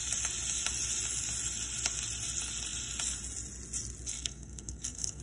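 Small shrimp frying in hot oil in a skillet: a steady sizzle that eases about three seconds in, leaving scattered crackles.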